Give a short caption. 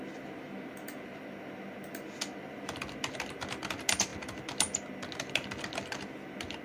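Typing on a computer keyboard: several runs of quick key clicks with short pauses between them, over a faint steady hum.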